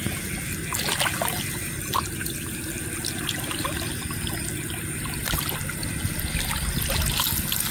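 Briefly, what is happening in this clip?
Shallow water sloshing and trickling as hands grope through it for a fish, with small scattered splashes.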